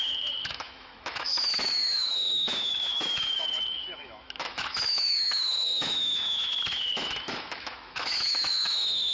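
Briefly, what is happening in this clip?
Fireworks display: steady bangs and crackling.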